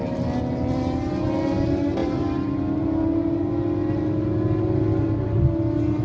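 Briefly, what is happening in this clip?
Car engine and road noise heard from inside the cabin at expressway speed.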